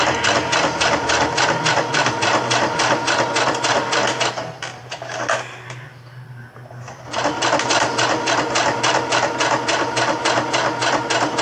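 Electric sewing machine stitching at a steady rate, about eight stitches a second. It stops a little over four seconds in, a single sharp click follows, and after a short pause the machine starts stitching again at the same rate.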